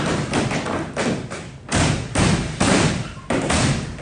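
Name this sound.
fiberglass blind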